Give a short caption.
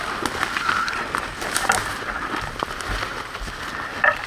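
Footsteps swishing and crunching through tall dry grass and weeds, stems brushing against clothing, with many small crackles and a few sharp snaps.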